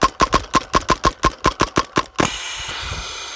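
A T15 paintball marker fed by an MCS Box Mag v2 firing a rapid string of about a dozen shots, roughly five or six a second. The shots stop about two and a half seconds in, and a steady hiss of air follows as the tank runs out of air.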